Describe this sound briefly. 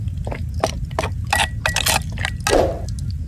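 A metal spoon clinking and scraping against a metal cooking pot while stirring spaghetti, a string of sharp irregular clicks.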